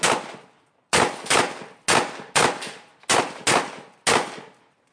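Glock 17 9mm pistol firing a fast string of roughly a dozen shots, mostly in quick pairs about a second apart, the string ending about four and a half seconds in.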